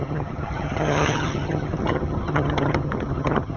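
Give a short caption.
Wind buffeting a phone microphone held out of the window of a moving vehicle, over the low rumble of the vehicle on the road.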